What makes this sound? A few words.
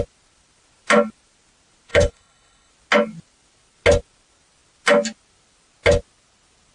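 clock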